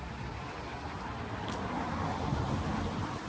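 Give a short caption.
Street traffic noise: a vehicle passing.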